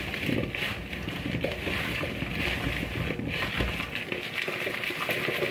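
Oiled fingerling potatoes being tossed and mixed by hand in a plastic bowl: many small, irregular knocks of the potatoes against each other and the bowl, over a steady hiss.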